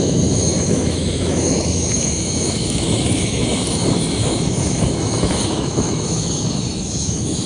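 Handheld butane gas torch on a gas canister, its flame hissing steadily as it singes the skin of a plucked bird.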